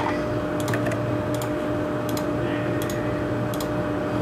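Computer mouse clicking, a faint click every half second or so that stops a little over three and a half seconds in, over a faint steady hum.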